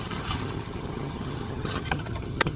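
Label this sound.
handling noise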